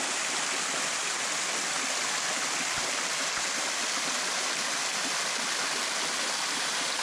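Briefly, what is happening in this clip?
Rushing water of a spring-fed waterfall and stream, a steady hiss.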